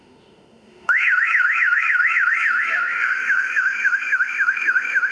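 Car alarm siren sounding a rapid up-and-down wail, about four sweeps a second. It starts suddenly about a second in and cuts off abruptly near the end: the alarm system has been activated.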